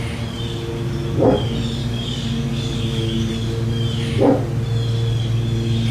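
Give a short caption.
Birds chirping over a steady low hum.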